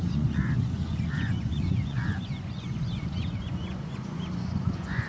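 Birds calling: short honking calls repeated roughly once a second, with a flurry of high chirps in the first half, over a steady low rumble.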